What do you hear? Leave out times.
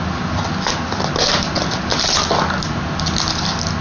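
A trading-card box being opened by hand and its foil-wrapped pack handled.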